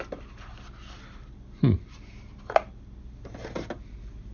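Light handling sounds of shrink-wrapped card decks being lifted out of a board-game box's plastic insert: soft rustles and taps, with one sharp click about two and a half seconds in. A short falling vocal sound comes about one and a half seconds in.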